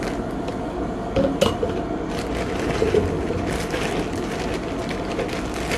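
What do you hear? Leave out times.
Frozen cranberries and frozen pineapple chunks poured through a plastic canning funnel into glass mason jars: scattered, irregular clicks and rattles of hard frozen fruit against plastic and glass, over a steady faint hum. The fruit is being raw-packed into jars for canned juice.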